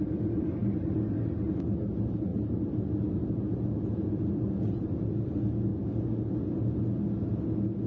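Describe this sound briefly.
Steady low rumble of a car driving, engine and road noise running evenly without change.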